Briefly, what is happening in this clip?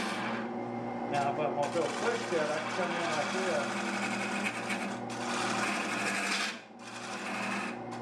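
Wood lathe spinning a bowl blank while a gouge cuts into it.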